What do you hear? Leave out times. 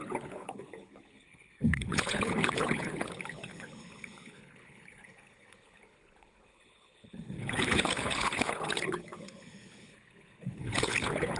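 Scuba diver breathing underwater through a regulator.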